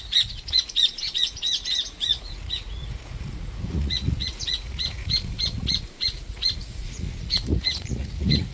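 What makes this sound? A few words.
bird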